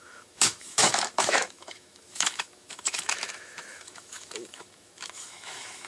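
A few sharp knocks about half a second in, then lighter clicks and rattles: an Allen wrench set in the chuck of a Ryobi cordless drill being whacked and handled to break the tight chuck free.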